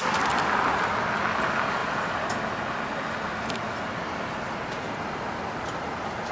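Road traffic noise: passing cars' tyre and engine sound, a steady rush that eases off slowly, with a few faint clicks.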